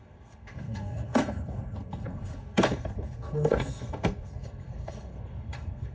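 Hard plastic snapping and knocking as the stock air intake's parts are unclipped and pulled out of the engine bay: a sharp snap about a second in, another about two and a half seconds in, then a few smaller clatters.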